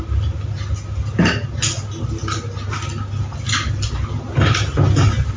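A man eating with his fingers: chewing and lip smacks heard as scattered small clicks, a sharper click about a second in and a few more near the end, over a faint steady low hum.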